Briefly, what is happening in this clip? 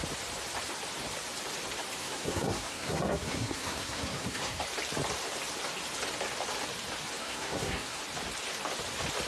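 Steady rushing noise of heavy rain and running floodwater.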